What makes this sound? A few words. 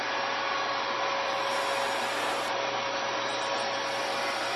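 power tool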